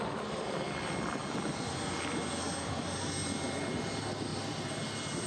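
MBB Bo 105 twin-turbine helicopter in a display flight, its rotor and turbine noise loud and steady as it passes almost directly overhead.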